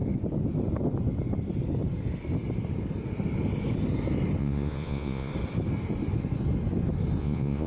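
Steady aircraft engine noise with a heavy low rumble, and a fainter higher whine that swells in the middle.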